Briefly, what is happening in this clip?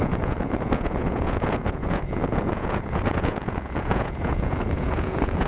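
Wind buffeting the microphone on a moving Triumph Street Triple motorcycle.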